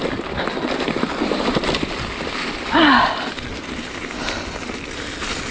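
Mountain bike riding downhill on a forest trail: a steady rumble of tyres over dirt, with many small clicks and knocks from the bike. About two and a half seconds in, a short louder sound with a falling pitch cuts through.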